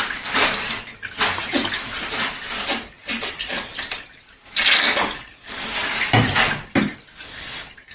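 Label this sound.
bath water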